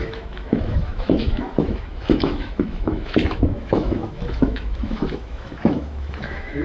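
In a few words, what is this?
footsteps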